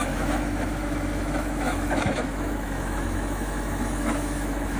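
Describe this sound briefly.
Hidromek 102S backhoe loader's diesel engine running steadily under hydraulic load as the backhoe arm digs, with irregular scrapes and knocks from the bucket working in mud and earth.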